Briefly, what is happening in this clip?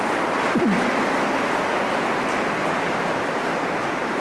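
A large congregation applauding steadily: a dense, even wash of many hands with no single claps standing out.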